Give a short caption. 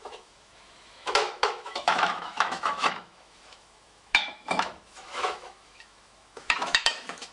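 Metal engine parts clinking and clattering as they are handled and set down.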